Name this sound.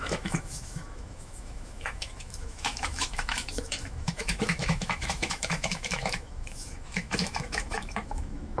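water pouring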